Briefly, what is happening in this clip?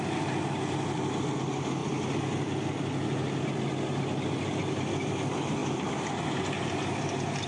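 Turbocharged Mahindra Arjun Novo 605 tractor engine running steadily under load, driving a Vishavkarma-741 straw reaper through its PTO, together with the reaper's drum and blower chopping wheat straw and blowing it into a trolley. The combined machine noise holds an even level throughout.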